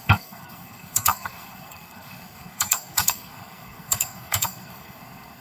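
Computer mouse clicking: about six sharp clicks, most in quick doubles, spread over a few seconds.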